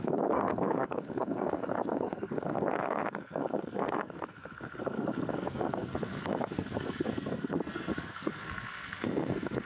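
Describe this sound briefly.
Wind buffeting the microphone, mixed with the running of a vehicle.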